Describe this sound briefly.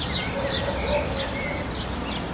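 Outdoor ambience: a steady background hum with many small birds chirping in short, quick calls. It cuts in abruptly after a brief moment of near silence.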